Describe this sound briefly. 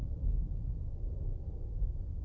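Low, uneven rumble of an Airbus A320neo's Pratt & Whitney geared turbofan engines heard at a distance.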